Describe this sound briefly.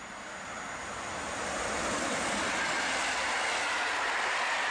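PKP Intercity passenger train approaching and passing close at speed.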